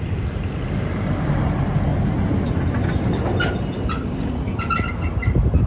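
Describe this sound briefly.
Diesel semi-truck pulling an empty flatbed trailer passes close by: a heavy engine rumble with tyre noise that builds to its loudest as it goes past.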